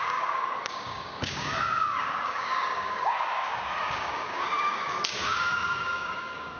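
Kendo fencers' long drawn-out kiai shouts, one after another, cut by several sharp knocks of bamboo shinai and feet on the wooden floor, the loudest about one and a half seconds in and again just past five seconds.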